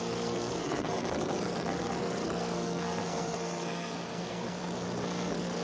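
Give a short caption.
Tow boat's engine running steadily at water-skiing speed, a constant drone under the rush of wind and water as the hull plows ahead.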